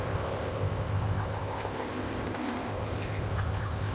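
Gasoline lawn mower engine running steadily indoors, a loud, even hum.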